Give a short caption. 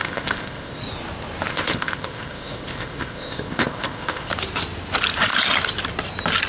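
Clear plastic blister pack crackling and clicking in irregular bursts as it is handled and opened to take out a metal nylon-line trimmer disc and its line.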